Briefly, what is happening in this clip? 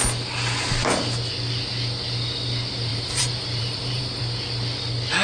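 A few sharp knocks and clinks of kitchenware being handled, over a low pulsing hum.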